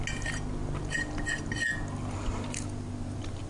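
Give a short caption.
Metal cutlery clinking against a plate during a meal: a string of short, light clinks, some with a brief ringing tone.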